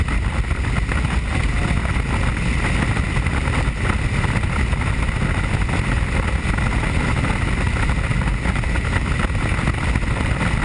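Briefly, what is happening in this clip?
Helicopter in flight heard from inside the cabin: loud, steady engine and rotor noise with a steady high whine running over it.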